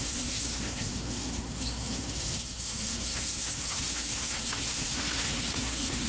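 Dry grass rustling and crackling as standard schnauzer puppies run through it, with many quick crackles that grow busier from about two and a half seconds in, over a steady low hum.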